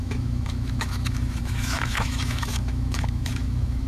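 A picture book's paper page being turned: faint rustling with scattered light clicks, the rustle strongest about two seconds in, over a steady low hum.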